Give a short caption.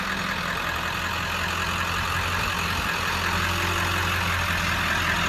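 Ford 7.3 L Power Stroke turbo-diesel V8 idling steadily with a low hum.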